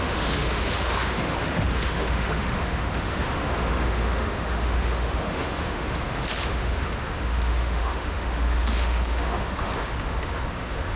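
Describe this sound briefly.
Wind buffeting the microphone with a low rumble that swells and eases, over sea water sloshing and lapping around a sea kayak, with a few brief paddle splashes.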